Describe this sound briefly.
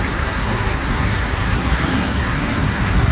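Steady low background hum and hiss, with no distinct event standing out.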